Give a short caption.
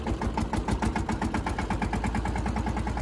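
Mahindra Yuvraj 215 tractor's single-cylinder diesel engine running steadily with a rapid, even firing beat, close up from the driver's seat.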